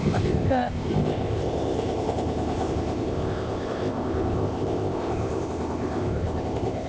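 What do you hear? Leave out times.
A large group of motorcycles idling and revving as they pull away together, many engines rising and falling in pitch over one another.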